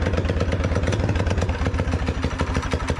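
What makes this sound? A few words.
bike engine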